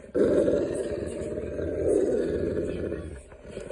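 Dog growling in play: one long, rough growl that starts just after the beginning and fades out about three seconds in.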